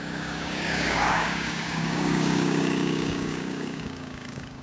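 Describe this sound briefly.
Road traffic passing at speed.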